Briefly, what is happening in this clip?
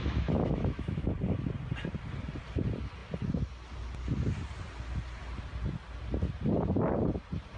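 Mazda MX-5 (NB) four-cylinder engine rolling at low speed.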